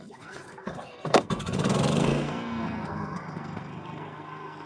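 Firman W3650i inverter generator's 193 cc engine being pull-started: it catches about one and a half seconds in, runs loudest for a moment, then settles into a steady, quieter run.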